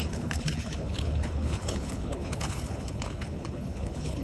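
Aluminium foil wrapping crinkling as it is peeled open by hand, in quick irregular crackles, over a low steady rumble.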